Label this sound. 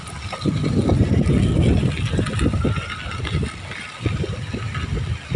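bicycle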